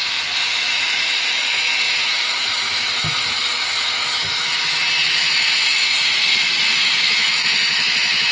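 Cordless angle grinder with a belt-file (finger sander) attachment running steadily, its fine, roughly 240-grit belt sanding a crankshaft journal, with a high whine over the rasp.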